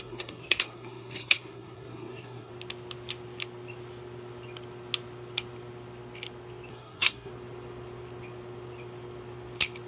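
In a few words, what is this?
gun parts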